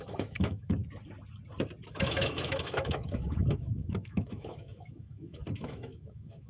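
Irregular clicks and light rattles from a spinning reel and fishing rod being handled as the rig is let down, with a louder burst of hissing and ticking about two seconds in.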